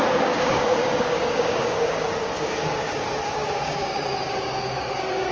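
Electric commuter train, a light-blue-striped stainless E233 series on the Keihin-Tohoku line, running past the platform close by: a steady rush of wheel and running noise with a motor whine that slowly falls in pitch.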